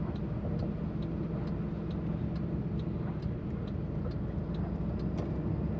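Truck engine running steadily, heard from inside the cab while driving slowly, with a light regular ticking about twice a second.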